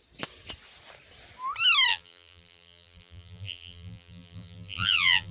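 Alexandrine parakeet chick giving two loud squawks that rise and then fall in pitch, about three seconds apart, with a faint short chirp between them. Two sharp clicks come near the start.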